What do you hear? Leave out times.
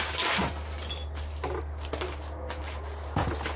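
Junk and burnt debris being handled and tossed aside: repeated clattering and crashing with clinking and breaking among it, over a steady low hum.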